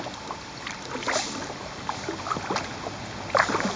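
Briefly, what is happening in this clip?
Kayak paddling on a slow river: the paddle dipping and dripping, with irregular small splashes.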